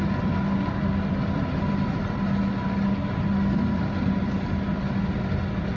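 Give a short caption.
A steady low mechanical hum and rumble with a held low tone, the constant ambient drone of a large indoor space.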